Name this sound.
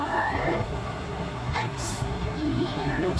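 voice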